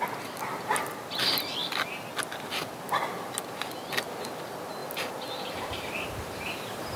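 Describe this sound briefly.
Small birds chirping now and then over a steady outdoor hiss, with scattered light clicks and clinks from a fork and a metal hot sandwich maker being handled.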